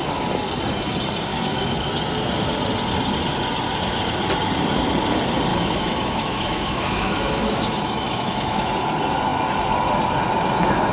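Radio-controlled scale model trucks running, a steady engine-like drone with a constant mid-pitched hum.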